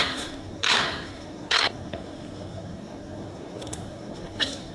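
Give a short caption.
Metal fork clinking and scraping against a small glass bowl as cooked abalone slices are pushed out onto the plate: scattered light clinks.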